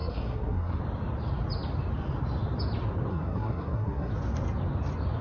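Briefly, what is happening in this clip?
Small birds chirping.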